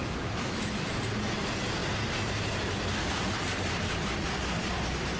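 Intermodal freight cars of a CSX train rolling past close by, double-stack container well cars and trailer flatcars: a loud, steady noise of steel wheels running on the rails.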